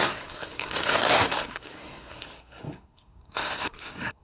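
Plastic wrapping crinkling and rustling as it is pulled off a winch, in irregular bursts that are loudest in the first second and a half, with a softer burst later on.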